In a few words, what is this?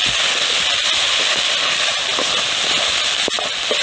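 frying rice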